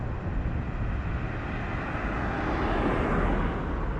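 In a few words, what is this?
vehicle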